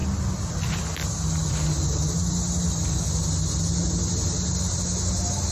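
Steady high-pitched chorus of insects trilling in the woods, with a single sharp click about half a second in.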